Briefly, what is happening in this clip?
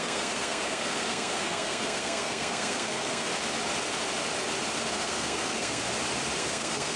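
Steady rush of water from a small waterfall splashing into a pool, even and unbroken throughout.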